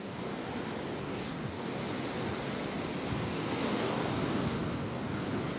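Surf washing onto a sandy beach, with wind on the microphone; the wash swells louder about three and a half seconds in as a wave breaks.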